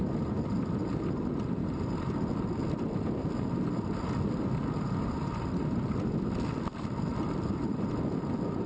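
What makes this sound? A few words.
wind noise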